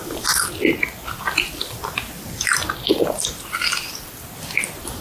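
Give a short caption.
Close-miked chewing and wet mouth sounds of a person eating a soft chocolate-coated, cream-filled pastry: irregular small clicks and smacks.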